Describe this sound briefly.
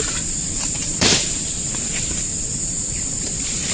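A steady, high-pitched insect drone.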